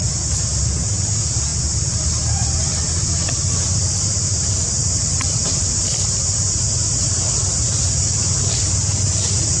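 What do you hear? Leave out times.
Steady high-pitched insect chorus, with a low rumble of wind on the microphone underneath.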